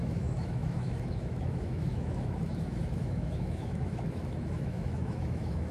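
Steady rush of a flowing creek, a low, even rumble with a lighter hiss above it.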